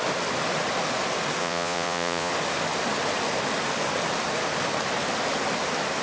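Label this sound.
river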